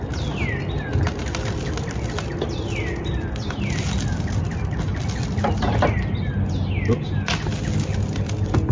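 A bird calling repeatedly outdoors, each call a short whistle sliding down in pitch, a second or so apart. A single sharp click cuts in once, late on, louder than the calls.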